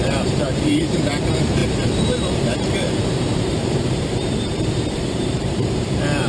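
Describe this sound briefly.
Steady loud rush of air over an engineless glider's canopy and fuselage as it descends on the landing approach with the spoilers in use, heard from inside the cockpit.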